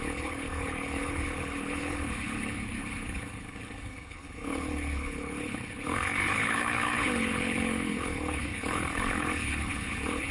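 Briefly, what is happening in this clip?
Dual-sport motorcycle engine running as the bike rides a rough sandy trail.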